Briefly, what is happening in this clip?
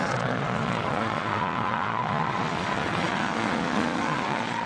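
Street stock race car's engine running at speed round the oval, with a wavering tire squeal through the turn.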